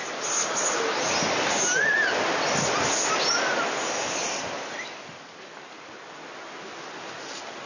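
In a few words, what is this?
water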